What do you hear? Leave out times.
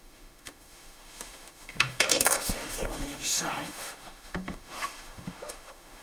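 Metal dividers and small tools handled against wood: a run of short clicks and knocks.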